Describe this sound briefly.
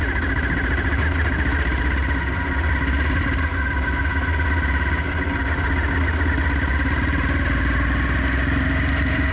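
Quarter midget race car's small single-cylinder engine running hard, heard close up from on board, steady with small rises and falls in pitch as it laps.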